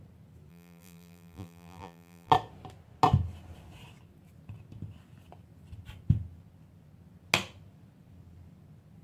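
A knife cutting and scraping risen mandazi dough in a ceramic bowl: scattered sharp knocks and clicks, four of them loud and the rest soft taps.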